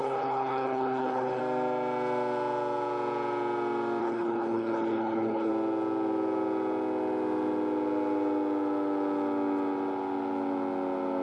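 Federal Signal 2T22 dual-tone (10/12-port) outdoor warning siren sounding a loud, steady alert. Its discordant chord slides slowly down in pitch.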